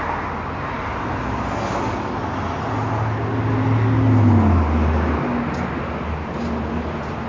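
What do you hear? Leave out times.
A vehicle engine idling steadily.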